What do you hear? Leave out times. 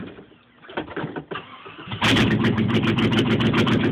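Open-exhaust AMC 360 V8 in a 1989 Jeep Grand Wagoneer being started.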